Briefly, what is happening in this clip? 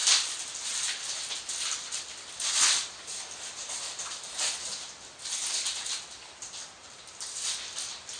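Plastic packaging rustling and crinkling in irregular bursts as small items are handled and unwrapped.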